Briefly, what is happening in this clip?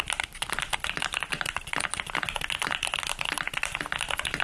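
Typing on a Keychron Q1 mechanical keyboard with lubed Keyfirst Gateron Cream linear switches and XDA-profile bubble PBT dye-sub keycaps, tape-modded with plate, case and PE foam: a fast, steady run of keystrokes.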